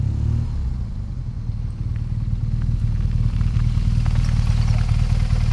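BMW R1200GS motorcycle's air-cooled boxer twin running as the bike rides up and pulls in, a deep steady rumble that grows louder toward the end.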